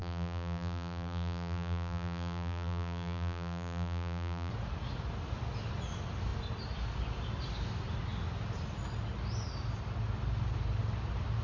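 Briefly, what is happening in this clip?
Small birds chirping in short, scattered calls over a steady low hum.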